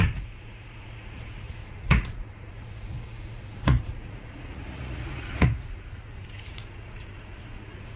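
Long knife chopping down through a frozen kulfi roll coated in chopped nuts, each cut ending in a sharp knock of the blade on the foil-covered board: four knocks, about two seconds apart, over a steady low hum.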